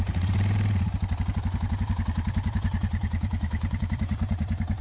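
Loaded dual-sport motorcycle's engine running with an even, pulsing beat. It is revved up briefly about half a second in as the bike pulls away on sand, then runs steadily at low throttle.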